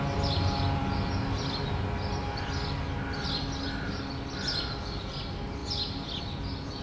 Berlin: Vermessungspunkt Maybachufer / Bürknerstraße - Klangvermessung Kreuzkölln ::: 04.07.2010 ::: 06:47